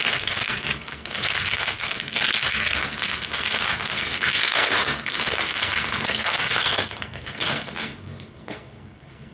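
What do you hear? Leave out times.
Surprise-egg and candy wrappers crinkling as they are unwrapped by hand, in long spells of crackle with short pauses and a few sharp clicks in between.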